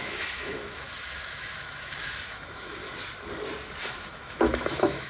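Small diamond-painting drills poured from a plastic bag into a plastic drill tray: a faint trickle and rustle, with two sharper clicks near the end.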